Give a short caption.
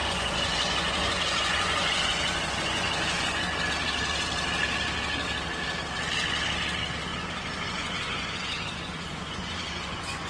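Class 52 'Western' diesel-hydraulic locomotive's twin Maybach engines idling.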